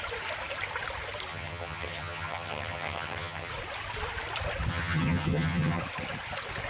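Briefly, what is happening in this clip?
A fast, rain-swollen muddy stream rushing over rocks, giving a steady hiss of running water. A few low thumps stand out over it.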